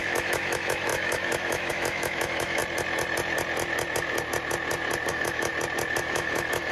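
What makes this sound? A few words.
motorcycle engine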